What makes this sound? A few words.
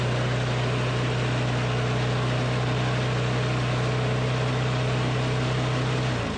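lawn mower engine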